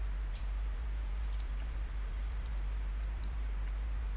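Several light computer mouse clicks, a couple coming in quick pairs, over a steady low electrical hum.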